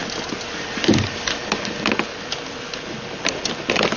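Handful of irregular sharp knocks and taps, about five over four seconds, as a freshly netted fish in a landing net is handled aboard a small boat.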